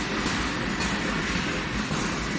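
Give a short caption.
Steady metallic clattering rumble of red-hot steel balls rolling along a rotating spiral roller conveyor, with irregular sharp clinks of metal on metal over a low machine hum.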